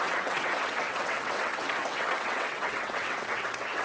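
An audience applauding: many people clapping, steady throughout.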